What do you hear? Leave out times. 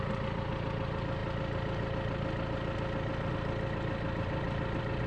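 John Deere tractor engine running steadily with the PTO engaged, spinning a roller pump that builds water pressure in the sprayer manifold. A steady tone sits over the engine hum.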